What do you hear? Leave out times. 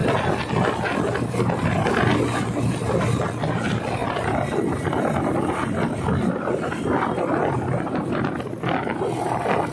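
Motorcycle riding along a highway at cruising speed: a steady engine hum mixed with dense wind and road noise.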